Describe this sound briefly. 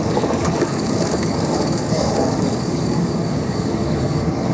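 Pileated woodpecker calling.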